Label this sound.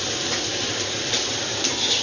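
wok stir-frying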